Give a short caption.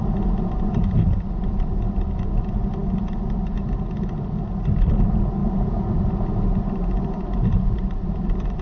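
Steady low rumble of a car driving: engine and tyre road noise, swelling louder briefly a few times.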